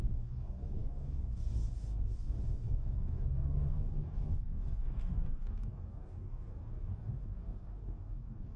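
Low rumble of engine and tyres inside the cabin of a moving VW Golf 8 GTI. It is louder for the first several seconds and eases to a quieter level about six seconds in.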